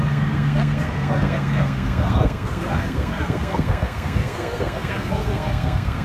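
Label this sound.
vehicle engine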